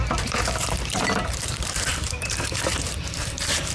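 Kitchen knife scoring raw chicken legs on a wooden chopping block: a few light, scattered taps and clicks as the blade meets the board and the meat is handled.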